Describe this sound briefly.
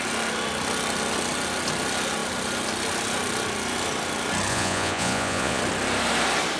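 Argo 8x8 amphibious vehicle's small engine running steadily as it drives along a dirt trail.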